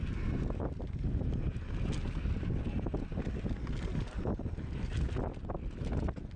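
Wind buffeting the camera microphone on a fast mountain bike descent down dirt singletrack, a steady low rumble. Scattered sharp clicks and knocks come from the bike rattling over bumps.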